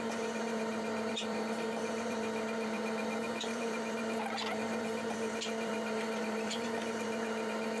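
Steady electrical hum with a few faint clicks scattered through it.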